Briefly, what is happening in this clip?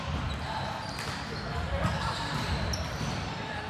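Indoor volleyball being played: sharp slaps of the ball being hit and thumping on the floor, several times.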